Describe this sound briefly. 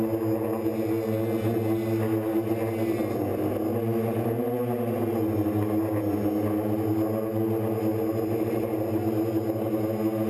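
Quadcopter's electric motors and propellers humming steadily, heard from the drone's own onboard camera.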